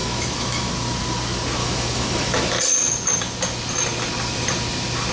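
Steel parts of a Kurt machine vise clinking as the stationary jaw is refitted and its bolts handled from underneath: a cluster of metal clinks about halfway through, the loudest with a brief bright ring, then a few lighter taps.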